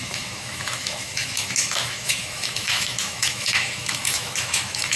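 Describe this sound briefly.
Plastic sauce sachet crinkling and crackling as it is squeezed out over a bowl.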